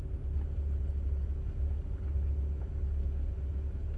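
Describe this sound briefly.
Chevrolet Camaro's engine idling with a steady low rumble, heard from inside the cabin while the car stands still.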